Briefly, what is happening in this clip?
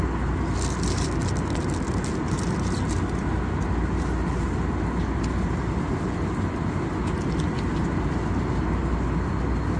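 Steady, loud low rumble of an Airbus A321neo's cabin, the even roar of engines and airflow heard from a passenger seat, with a few faint clicks.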